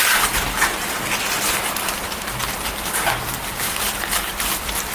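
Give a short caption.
Paper yarn (Rico Creative Paper) crackling and rustling as a large crochet hook pulls it through stitches.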